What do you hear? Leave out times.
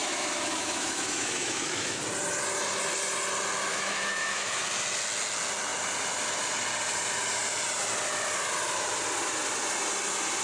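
Hughes 500 helicopter in flight: a steady, high-pitched whine of engine and rotors.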